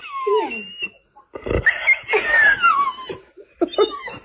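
A dog whining: a series of high, drawn-out cries that fall in pitch.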